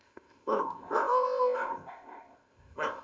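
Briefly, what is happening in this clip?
A dog howling: three long howls.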